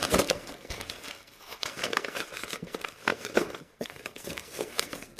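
Paper seed packets rustling and crinkling as they are shuffled and slid into a plastic storage tub, with irregular light taps and clicks.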